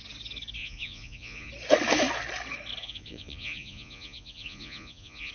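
A single short splash about one and a half seconds in, as something is tossed into the water close by, followed by a faint, rapid chirping trill for a couple of seconds over otherwise quiet surroundings.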